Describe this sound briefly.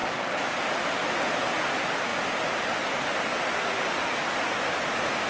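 Waterfall: river water pouring over rock ledges in a steady, unbroken rush.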